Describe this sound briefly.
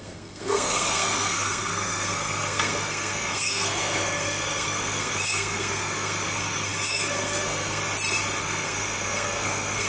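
A sharp knock.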